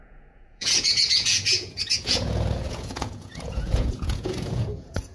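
White Java sparrows fluttering in a wire cage. A sudden burst of rapid wingbeats comes about half a second in, followed by softer flapping and scuffling, with a sharp click near the end.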